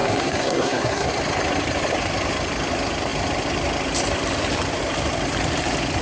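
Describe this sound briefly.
Steady low rumble of car engines idling.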